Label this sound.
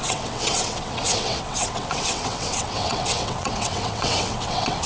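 ratchet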